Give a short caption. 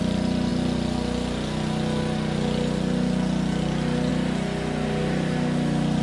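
Small petrol garden-tool engine running steadily.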